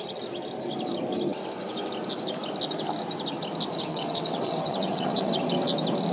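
Steady low outdoor background noise with small birds twittering in quick, high chirps that grow busier through the middle. Everything drops out for a moment near the end, and the twittering does not return.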